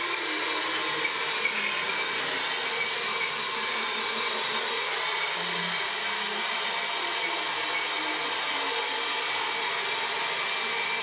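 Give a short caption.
Electric motors and plastic gearboxes of a remote-control toy excavator whirring steadily as it drives on its tracks and works its boom.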